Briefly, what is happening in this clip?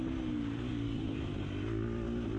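Dirt bike engine ridden hard, its pitch repeatedly climbing and dropping as the rider works the throttle and shifts gears.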